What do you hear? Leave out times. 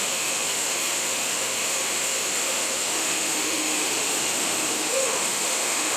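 Hose-type pet grooming dryer blowing air onto a dog's coat: a steady, loud rush of air with a high whine that doesn't change.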